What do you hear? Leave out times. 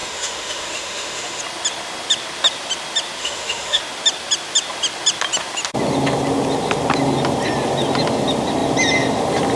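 Black-tailed prairie dogs barking.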